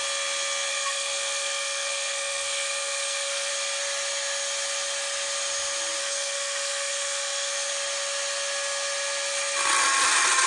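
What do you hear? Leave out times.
Dremel rotary tool running at high speed, a steady high whine.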